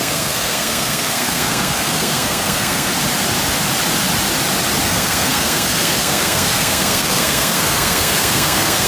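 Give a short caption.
Waterfall and river rapids: a steady rush of falling and churning water.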